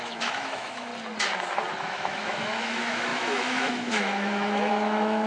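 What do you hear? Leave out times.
Peugeot 106 rally car engine running hard through the gears.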